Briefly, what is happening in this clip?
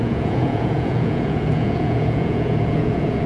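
Taipei Metro C321 train running through the tunnel.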